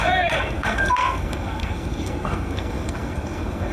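Voices at a baseball game: several sharp shouts in the first half-second, a couple of sharp clacks and a brief high tone about a second in, then steady open-air ballpark ambience.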